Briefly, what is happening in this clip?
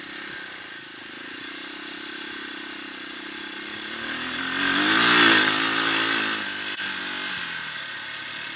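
Dirt bike engine heard from on the bike while riding, its revs rising and falling with the throttle.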